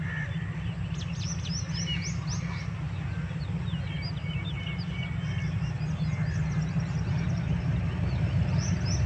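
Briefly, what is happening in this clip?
Small birds chirping in short repeated runs over a faint, steady low rumble of a distant GEU40 diesel locomotive approaching.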